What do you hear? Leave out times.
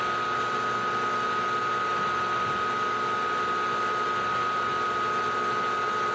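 Milling machine spindle running with a steady high whine while a drill bores a hole in a metal block held in the vise.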